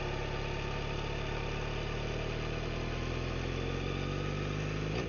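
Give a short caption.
Kawasaki Z900RS inline-four through a full-system exhaust, heard from the rider's seat at low city speed.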